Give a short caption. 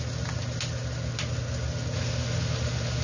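Garlic and vegetables frying in butter in a nonstick pan, sizzling steadily, with a wooden spatula stirring and now and then knocking against the pan. A steady low hum runs underneath.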